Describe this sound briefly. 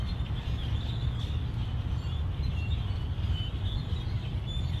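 A large flock of birds calling all at once: a dense, continuous high chatter of many small overlapping calls, over a steady low hum.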